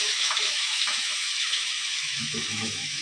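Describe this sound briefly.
Cut potatoes sizzling in hot oil in a kadhai, freshly added and being stirred with a metal spoon. The frying hiss is steady and eases off slowly.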